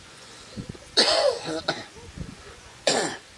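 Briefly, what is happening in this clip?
Throaty, coughing vocal sounds.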